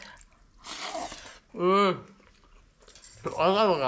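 A man eating pakhala (watered rice) by hand: a short wet slurp about a second in, then two brief voiced hums of enjoyment, one midway and one near the end.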